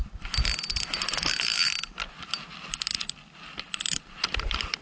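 Spinning reel being cranked to retrieve line, its gears giving a fast ticking whir in several spells, the longest about a second and a half near the start.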